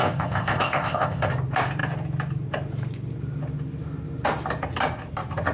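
Ratchet wrench clicking in short runs on a 13 mm bolt of the battery hold-down bracket, with small metal clinks. The clicks come thickly for about three seconds, pause, then come again about four seconds in, over a steady low hum.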